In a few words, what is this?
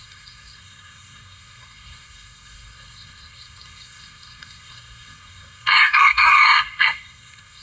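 rooster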